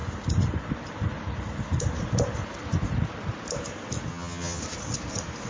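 Large steel tailor's shears cutting cloth, with repeated snips and clicks of the blades, the fabric rustling, and irregular low knocks as the shears and cloth are handled on the table.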